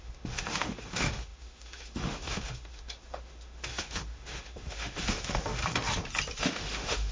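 Porch brickwork being broken out and collapsing: irregular knocks and cracks of masonry giving way, with rubble crashing and clattering down in a rush near the end.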